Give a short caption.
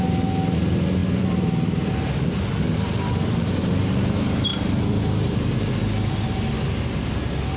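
Busy road traffic, a steady rumble of motorcycle and truck engines passing close by.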